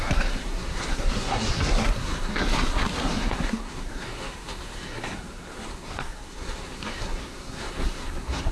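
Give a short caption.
Wind rumbling on the microphone of a camera on a mountain bike riding fast down a rough dirt trail, with the knocks and rattles of the bike over roots and bumps.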